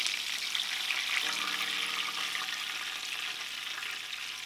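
Whole tilapia frying in shallow hot oil in a pan: a steady, dense sizzle of the oil.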